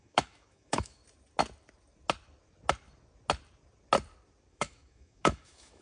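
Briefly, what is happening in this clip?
Axe chopping into a log: a few scattered strikes.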